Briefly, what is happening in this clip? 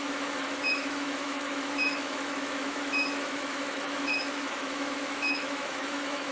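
Induction heater running with a steel bar in its work coil.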